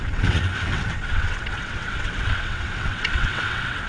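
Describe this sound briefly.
Wind buffeting a helmet-mounted camera's microphone and the rumble of a downhill mountain bike's tyres over a dry, rough dirt trail, with knocks from bumps. A steady high buzz runs under it.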